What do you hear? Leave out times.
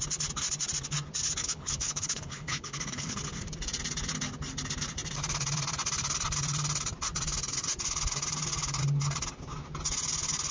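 Felt-tip marker rubbing across paper in colouring strokes.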